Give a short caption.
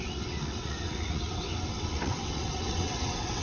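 A BR Standard Class 5 steam locomotive and its train approaching along the line, their rumble growing steadily louder.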